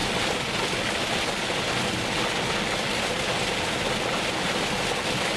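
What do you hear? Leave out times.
Heavy rain on a moving car, heard from inside the cabin: a steady hiss of rain on the windshield and body mixed with wet-road tyre noise.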